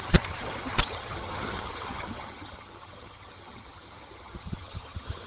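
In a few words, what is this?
stream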